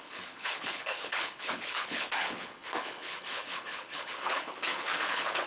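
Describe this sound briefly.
Irregular light clicks and rubbing from hands sewing beads onto a crocheted hat at a table.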